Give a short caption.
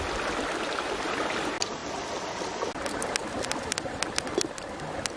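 Kindling twigs crackling and snapping as a charcoal fire catches, over a steady rushing background.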